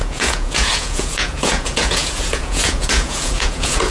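A deck of angel oracle cards being shuffled by hand: irregular crisp clicks as the cards slide and tap together, several a second.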